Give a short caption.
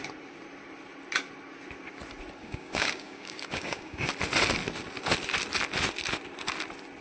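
Crackling and clicking from spices being handled while cooking: a few separate clicks early.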